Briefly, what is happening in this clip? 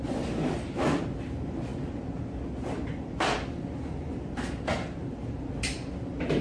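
Large cardboard box being handled on a table: a string of irregular knocks and short scrapes and rustles of cardboard.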